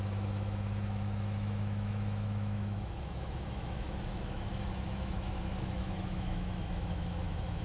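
Straight-piped International DT466 turbo-diesel of a 1978 Loadstar dump truck under way, heard from inside the cab: a loud, steady engine drone whose note drops lower and weaker about three seconds in. Over it a thin, high turbo whine climbs, then slowly falls away.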